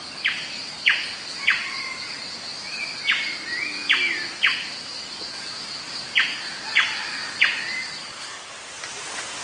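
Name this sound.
birds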